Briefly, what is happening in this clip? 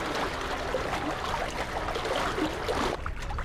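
Water rushing and splashing along a sailing boat's hull under way, with scattered small splashes.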